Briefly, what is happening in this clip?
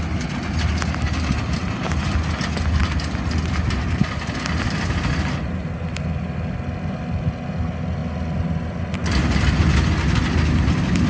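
Compact tractor's engine running steadily as it pulls a turf slicer through the sod of a football field, the blades cutting into the hard ground.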